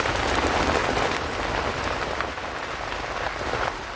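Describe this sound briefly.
Sugarcane field burning: flames crackling through the cane stalks in a dense, steady rush of pops and snaps.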